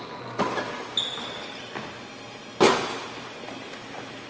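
A basketball thumping and bouncing in a hardwood-floored gym, several separate knocks with the loudest a little under three seconds in. A short high sneaker squeak comes about a second in.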